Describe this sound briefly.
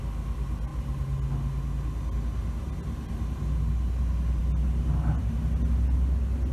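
MÁV M41 diesel-hydraulic locomotive running under load as the train gathers speed.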